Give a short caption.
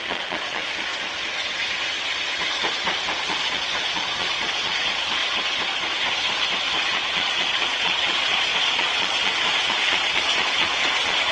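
Steam locomotive hauling a goods train, its exhaust beating in a steady rhythm that grows louder and sharper as it approaches.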